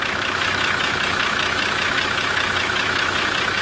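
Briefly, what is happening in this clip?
Nissan Y60 Safari diesel engine idling steadily with a fast, even diesel clatter, just after being started following an oil change.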